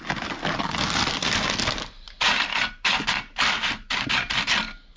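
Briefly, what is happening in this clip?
Foil bag of tortilla chips crinkling as the chips are shaken out and clatter into a ceramic dish.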